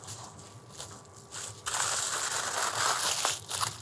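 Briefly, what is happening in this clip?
Aluminium foil crinkling as it is rolled tightly around a wrapped dumpling log and its ends are twisted shut. Soft rustles come first.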